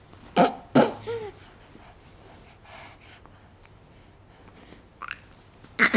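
A baby's short, breathy vocal sounds close to the microphone: two brief sounds about half a second in, one sliding in pitch, then a louder run of quick breathy bursts near the end, the last one stuttering rapidly.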